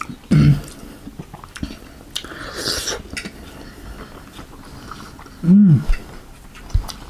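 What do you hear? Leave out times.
Close-miked wet chewing and lip smacking of a person eating chicken momo dumplings with chutney.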